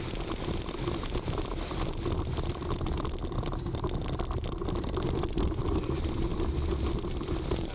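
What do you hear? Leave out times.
Off-road 4x4's engine running as it drives slowly over a rutted dirt track, heard from inside the cab: a steady drone and low rumble.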